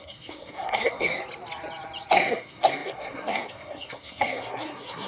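Chickens clucking with short, repeated calls, and two louder, harsher calls about two and a half seconds in.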